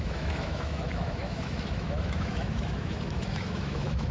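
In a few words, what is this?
wind noise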